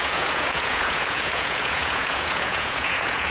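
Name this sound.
audience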